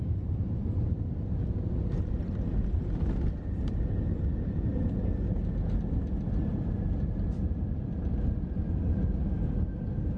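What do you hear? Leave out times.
Inside the cabin of an Airbus A320 touching down and slowing on the runway: a loud, steady, deep rumble of engines and rolling wheels.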